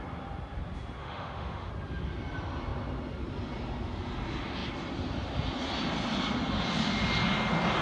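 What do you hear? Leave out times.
Airbus A320-214 airliner's CFM56 turbofan engines passing low overhead on final approach.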